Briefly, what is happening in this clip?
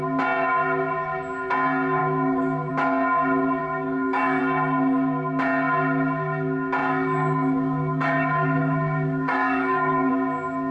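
Cathedral church bells tolling a death knell.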